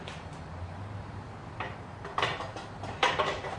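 A few short knocks and rustles of objects being handled on a workbench, the loudest about three and a quarter seconds in, over a low steady hum.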